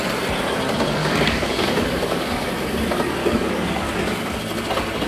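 Lima M-636 HO-scale model locomotive with a Ringfield motor running steadily along the layout track, a constant motor and wheel hum; freshly serviced and lubricated, it runs smoothly.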